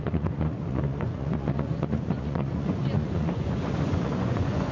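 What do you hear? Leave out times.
Fireworks display heard from a distance: many sharp bangs and crackles over a steady low rumble of wind on the microphone.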